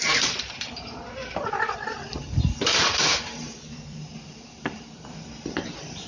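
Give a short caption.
Domestic cat meowing amid the rattle and clank of a wire-mesh metal gate being opened.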